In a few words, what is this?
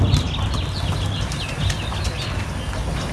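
horse hooves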